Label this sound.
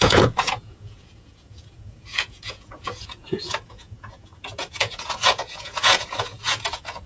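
paper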